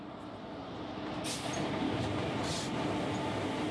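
Electric locomotive and its passenger coaches passing close alongside on the next track: a rumbling that grows louder as the locomotive draws level, with a steady hum and two short hisses about one and a half and two and a half seconds in.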